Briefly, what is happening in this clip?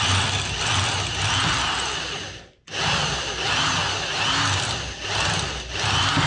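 Corded electric drill boring a hole through a metal bar.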